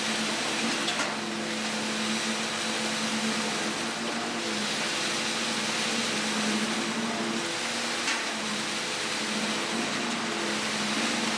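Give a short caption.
A vehicle running steadily.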